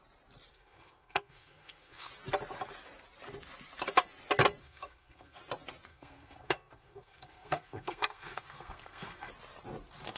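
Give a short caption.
Hands-on work noise: scattered clicks, knocks and rustling as gloved hands handle plastic hoses and a plastic cover.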